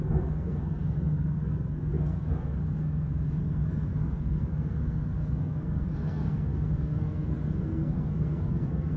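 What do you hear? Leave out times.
Inside an ER2 electric multiple-unit carriage as it pulls away from the station.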